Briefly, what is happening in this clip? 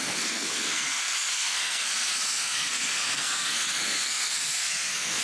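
Snowmaking guns running: a loud, steady jet-like hiss of compressed air and water.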